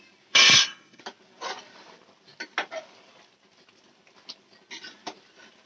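A metal ladle clangs loudly against a metal cooking pot about half a second in and rings briefly, then knocks and scrapes against the pot a few more times while thick mutton curry is stirred.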